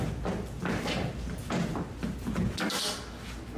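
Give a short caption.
Lightsaber blades clacking against each other in a fast, irregular exchange.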